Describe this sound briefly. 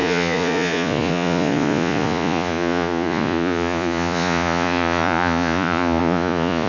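Several non-wing sprint cars' V8 engines running on a dirt oval.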